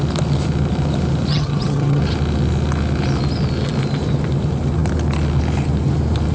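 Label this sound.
cat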